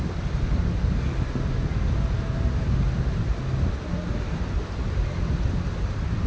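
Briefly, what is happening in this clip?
Wind buffeting the microphone in a steady, uneven low rumble, over a fainter hiss of creek water running across rock ledges.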